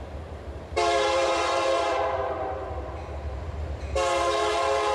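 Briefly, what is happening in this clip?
Diesel freight locomotive's multi-tone air horn sounding long, long, short, long, the grade-crossing signal, over the low engine rumble of the approaching train.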